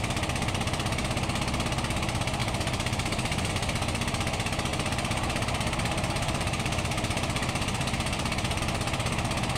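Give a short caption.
Engine-driven portable rice thresher running steadily while bundles of rice stalks are fed into its threshing drum: a loud, unbroken mechanical drone.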